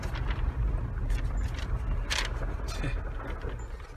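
In-cab noise of a Jeep Wrangler JK Rubicon driving on a gravel road: a steady low rumble with a few short clatters, the sharpest a little over two seconds in.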